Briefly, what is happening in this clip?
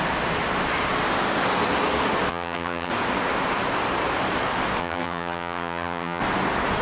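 Steady road traffic on a busy city street, cars passing continuously in an unbroken wash of tyre and engine noise.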